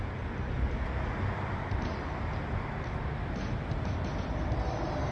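Steady rumbling outdoor background noise with no distinct events, of the kind made by distant road traffic or wind on the microphone.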